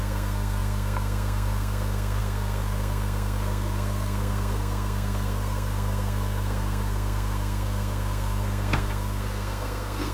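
Steady low electrical hum with hiss. A single short click about eight and a half seconds in.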